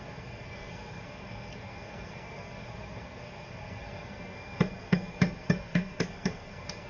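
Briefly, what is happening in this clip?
Steady hum with a faint high whine, and the light clicks of a wooden spoon stirring chili in a metal pot.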